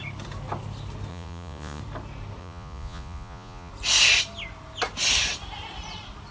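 House crows cawing: two harsh calls about a second apart, a little past halfway, over faint twittering and a low steady hum.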